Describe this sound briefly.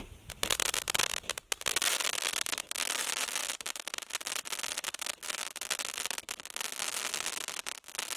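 Roman candles firing.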